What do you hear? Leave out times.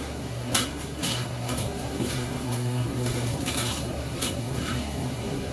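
A string of short clinks and scrapes from small hard objects being handled, over a steady low hum.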